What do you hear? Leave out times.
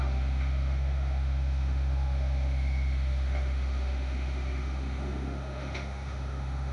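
Long-reach Kobelco SK07 excavator's diesel engine running with a steady low drone that swells and eases as the hydraulics take load while the boom works. A few sharp knocks sound over it.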